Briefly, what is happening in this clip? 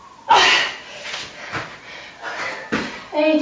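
A woman breathing hard with voiced exhalations through jump lunges and burpees, with thuds of her feet and hands landing on the exercise mat.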